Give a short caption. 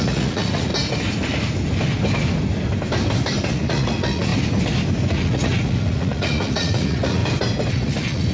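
Freight train of gondola cars rolling steadily past: a continuous low rumble of steel wheels on the rails, with frequent clicks and clanks as the wheels pass over the rail joints.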